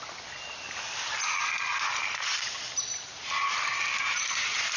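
Fishing reel being wound in two short spells while a hooked fish is played, a faint whirring with light ticks. A sudden loud knock comes right at the end.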